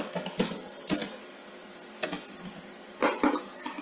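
Typing on a computer keyboard: separate keystroke clicks at an uneven pace, several in the first second, a lull, then a few more, the sharpest about three seconds in.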